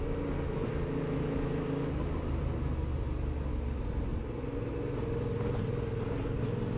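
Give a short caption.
Yamaha MT-07's parallel-twin engine running under way at road speed, its pitch rising and falling as the throttle opens and closes.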